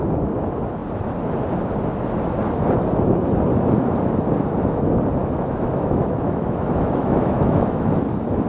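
Wind rushing over the microphone and the sport luge's runners scraping and rumbling over packed snow during a descent at about 30 km/h: a steady, dense rush with no breaks.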